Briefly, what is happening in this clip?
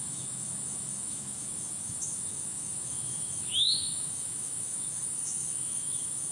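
Evening insects shrilling steadily at a high pitch, with faint regular ticking.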